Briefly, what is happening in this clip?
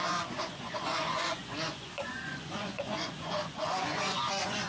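Many birds calling at once, a continuous jumble of overlapping calls, with a few sharp clicks from a knife cutting on a wooden chopping board.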